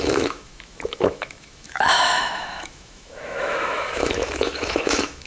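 Tea slurped from a saucer held to the lips, close to the microphone: three long sipping slurps with small wet mouth clicks between them.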